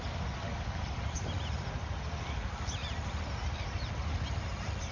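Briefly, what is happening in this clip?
Outdoor riverside ambience: many birds chirping and calling over a steady low rumble.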